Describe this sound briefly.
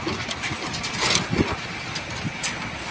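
A steady engine running.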